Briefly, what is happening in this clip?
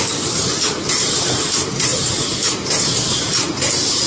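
BK-140A automatic cellophane overwrapping machine running at production speed, wrapping paper cards.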